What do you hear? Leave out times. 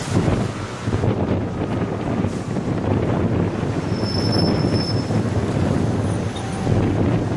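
Moving tour bus in city traffic, heard from its upper deck: the bus engine runs with a steady low hum under continuous road and traffic noise, with a few brief high-pitched squeals.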